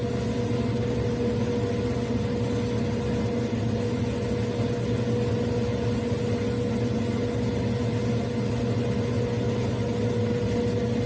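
Steady machine hum: a low drone with a constant mid-pitched tone held over it, unchanging throughout.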